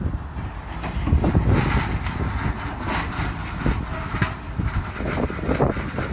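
Loaded open-top rock hopper cars rolling past at close range: steel wheels running over the rails in a steady low rumble, with sharp clanks and brief high squeals several times along the train.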